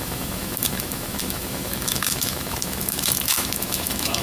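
Fingers picking at the sealed packaging of a Yu-Gi-Oh! card deck to open it: faint, scattered crinkling and small ticks, with louder clusters about two seconds and three and a half seconds in.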